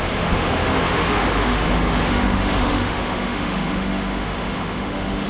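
Steady street traffic noise: a low rumble with the hum of a running vehicle engine.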